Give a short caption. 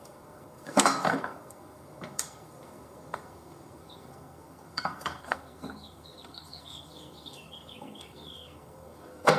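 Scattered metallic clinks and knocks as a Yamaha FZ-09 rear wheel, its axle spacers and brake caliper bracket are worked into the swingarm.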